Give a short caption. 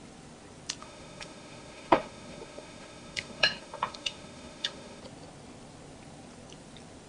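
A scatter of sharp clinks and knocks of glassware and a metal spoon against a glass serving bowl.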